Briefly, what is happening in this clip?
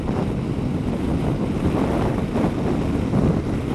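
Wind buffeting the microphone of a camera on a moving motorcycle, a steady low rush, with the Kawasaki ZZR1200's inline-four engine and tyre noise underneath, its pitch drifting slowly up and down.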